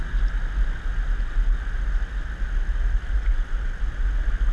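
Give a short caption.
Steady rush of a fast-flowing river with a constant low rumble.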